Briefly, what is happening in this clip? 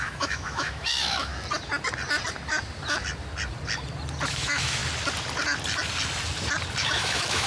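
Ducks quacking: many short calls in quick, irregular succession.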